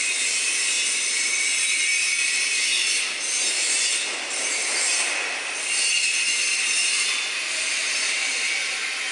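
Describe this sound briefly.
Loud, steady, harsh workshop noise: a rasping hiss that dips briefly now and then.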